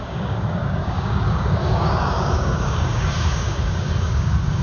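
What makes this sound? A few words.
aircraft engine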